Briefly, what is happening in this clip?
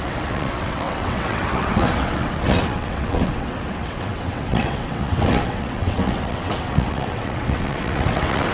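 Street traffic: cars passing close by with tyre noise swelling and fading several times, as an articulated low-floor Hakodate city tram of the 9600 series rolls past on street track.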